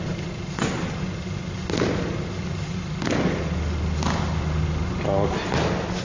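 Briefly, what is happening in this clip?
Basketball bounces and a player's jab steps landing on a hardwood gym floor.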